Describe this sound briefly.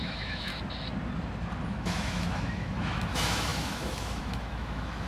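Norfolk Southern diesel freight locomotive running slowly with its train, a steady low engine rumble throughout, with several short bursts of hiss.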